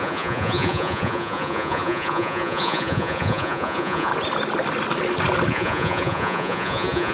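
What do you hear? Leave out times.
Shallow river water running steadily over its bed.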